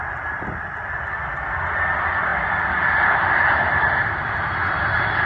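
Boeing 767-300F freighter's twin turbofan engines on final approach: a steady jet roar with a thin high whine, growing louder as the aircraft comes nearer.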